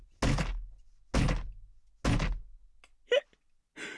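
Three heavy, dull thumps about a second apart, each with a deep low boom that dies away.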